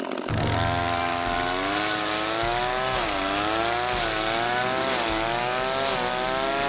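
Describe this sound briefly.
Brush cutter fitted with a shredder blade.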